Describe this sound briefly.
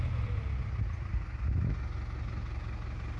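The tow vehicle's engine runs steadily.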